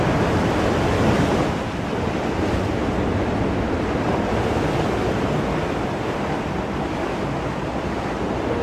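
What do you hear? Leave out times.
Sea waves breaking and washing onto the shore.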